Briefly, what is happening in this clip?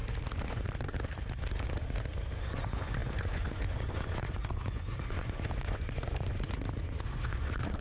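Onboard sound from a camera riding on a brushless-powered Traxxas Slash RC truck at speed on rough asphalt: loud, continuous rumble and buffeting from the tyres and wind, with a constant crackle of small knocks from the surface and a faint high motor whine rising and falling.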